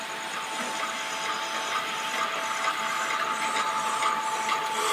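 Steady hiss with a thin, faint high whine from a powered-on power amplifier and speaker with no signal playing. Sharp knocks start right at the end.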